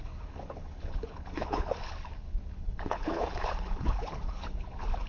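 A big hooked bass splashing and thrashing at the surface beside a small boat while it is being netted, in irregular bursts, over a steady low rumble.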